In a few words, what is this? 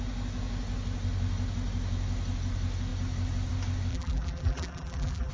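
car engine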